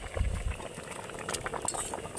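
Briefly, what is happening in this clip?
Pot of rice and lentil khichuri bubbling at a rolling boil, with many small pops. A metal spoon clinks against a steel bowl as spice paste is scraped into the pot.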